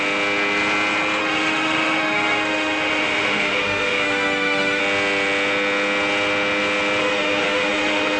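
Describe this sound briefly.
Electric motor and propeller of an EasyGlider RC motor glider running steadily with a pitched whine.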